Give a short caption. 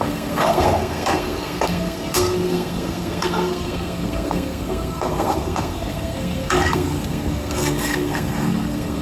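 Suji halwa (semolina) frying in a pan while being stirred. A steady faint sizzle runs under irregular scrapes and knocks of the spatula against the pan.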